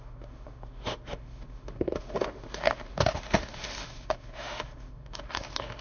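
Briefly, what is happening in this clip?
Plastic shrink wrap and a foil card-pack wrapper being torn and crinkled open by hand, in irregular crackling rustles, as a box of hockey cards is unwrapped and its pack opened.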